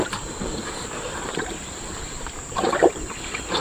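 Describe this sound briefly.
Scattered wet splashes and squelches of mud and water in a drained ditch.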